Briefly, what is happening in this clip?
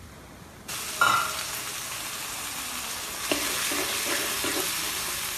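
Chopped tomatoes and onions sizzling in hot oil in a metal pan while a steel spoon stirs them.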